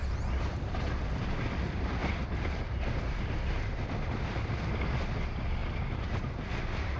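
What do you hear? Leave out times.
Steady low rumble of a car driving, with wind noise on the microphone.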